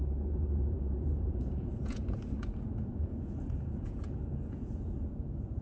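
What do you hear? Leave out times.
Car engine and road rumble heard inside the cabin, swelling and easing with the traffic.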